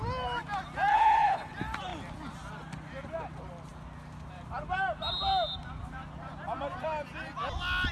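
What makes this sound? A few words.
shouting voices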